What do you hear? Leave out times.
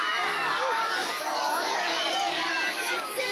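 A large crowd of children shouting and calling out together, many voices overlapping at a steady level.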